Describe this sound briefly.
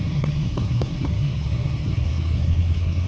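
Small hammer tapping a new axle oil seal into its bore in a cast-aluminium front differential housing.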